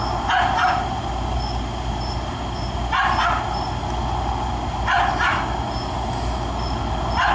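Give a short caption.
A dog barking.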